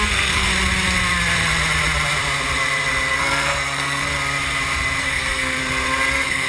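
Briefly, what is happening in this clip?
Onboard sound of a 125cc two-stroke racing kart engine at speed.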